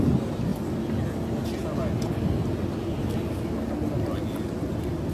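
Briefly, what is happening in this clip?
Jet engines of a four-engine U.S. Air Force C-17 cargo plane running as it taxis, a deep uneven rumble with wind buffeting the microphone.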